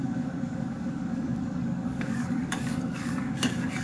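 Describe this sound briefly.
Metal spoon stirring chocolate frosting in a stainless steel saucepan, scraping and clicking against the pan at irregular moments. A loud steady low hum runs underneath throughout.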